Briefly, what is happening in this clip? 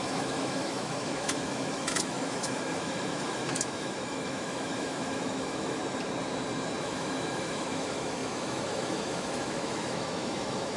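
Steady cockpit noise of a Boeing 737-200 taxiing, its Pratt & Whitney JT8D turbofans at low power, with a few sharp clicks.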